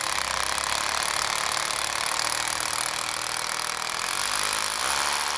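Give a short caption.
Electric drill with a masonry bit boring into a stone boulder.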